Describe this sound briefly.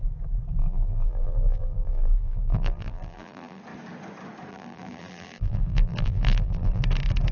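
Plastic wheels of a toddler's ride-on toy car rumbling and rattling as the car is pushed along a hard floor, picked up through a camera fixed to the car's body.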